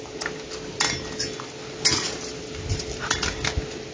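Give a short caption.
Metal kitchen utensils and chains hanging from a puppy play frame clinking and jangling irregularly as the dogs bump into them, over a faint steady hum.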